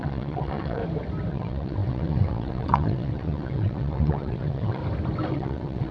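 Outdoor ambience by open water: low wind rumble on the microphone and soft water lapping, with a faint steady hum and a single light click about two and a half seconds in.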